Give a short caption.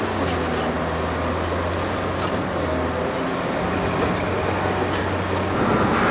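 Heavy diesel earthmoving machinery running with a steady low engine drone and scattered light clicks.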